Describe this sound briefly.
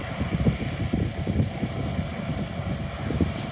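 Jet aircraft engines.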